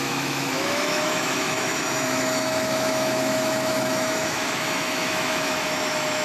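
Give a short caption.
Kenmore Progressive Intelliclean bagless upright vacuum cleaner, made by Panasonic, running with a steady motor whine.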